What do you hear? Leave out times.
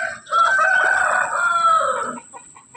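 Bird calls.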